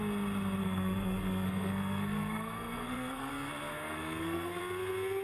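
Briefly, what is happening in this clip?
Sport motorcycle engine heard from an onboard camera at track speed, its revs climbing and falling as the bike is ridden through the corners. The pitch drops sharply a few times at gear changes, over a steady rush of wind.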